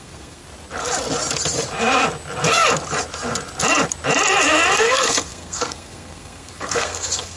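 Axial UMG10 RC rock crawler's electric motor and gears whining in bursts as it climbs over boulders, the pitch rising and falling with the throttle, with a rising whine just before the burst ends about five seconds in. A shorter burst follows near the end.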